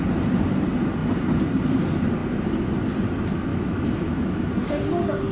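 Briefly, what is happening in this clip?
Interior running noise of a 1987 Valmet-Strömberg MLNRV2 articulated tram under way: a steady rolling rumble of wheels on rails and running gear.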